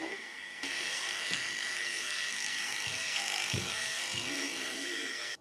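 Electric pet grooming clippers running steadily as they shave a cat's matted coat, a buzz with a high steady whine, getting louder about half a second in and cutting off abruptly near the end. Right at the end a cat starts a low yowl.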